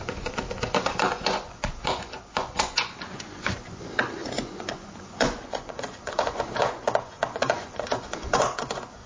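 Hand screwdriver tightening screws into a hoverboard's plastic shell: a string of irregular sharp clicks and light knocks.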